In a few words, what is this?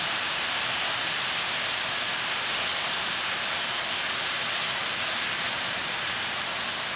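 model train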